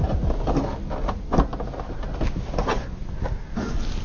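Small, irregular clicks and knocks of hard plastic parts being handled and pushed together as the legs of a hydroponics unit are worked into their plastic reservoir base.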